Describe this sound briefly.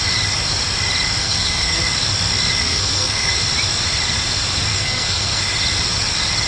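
Crickets chirping in a steady night chorus: a continuous high trill with a slower, evenly repeating lower chirp beneath it.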